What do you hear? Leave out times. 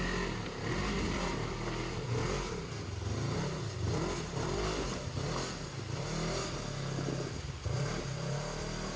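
Polaris RZR side-by-side engine running under load as it crawls up a rock ledge, the throttle opened and eased off again and again, with the revs rising and falling.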